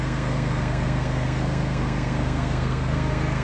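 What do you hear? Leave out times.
Simplicity 16 hp lawn tractor engine running steadily at a constant pitch under load as the tractor pulls a log along a trail.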